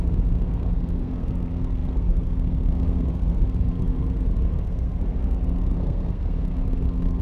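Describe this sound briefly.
Yamaha Tracer 9 GT's three-cylinder engine running at a steady cruise, with steady wind and road rumble over the mounted camera.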